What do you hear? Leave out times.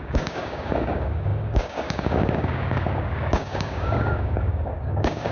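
Consumer fireworks going off outdoors.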